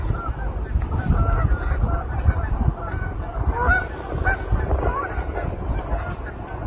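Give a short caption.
A flock of geese on the water honking, many short calls overlapping throughout, with wind rumbling on the microphone.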